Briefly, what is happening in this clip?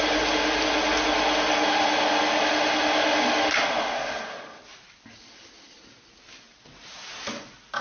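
Optimum D180x300 Vario mini lathe running steadily with an end mill in its spindle, milling a steam-engine connecting rod held in a milling-slide vise.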